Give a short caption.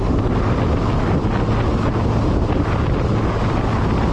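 Steady wind buffeting a microphone mounted on the cab roof of a moving MAN LE 280 B 4x4 truck, over the low, even drone of the truck running along a gravel road.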